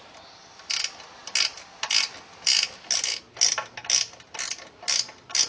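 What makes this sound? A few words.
ratchet wrench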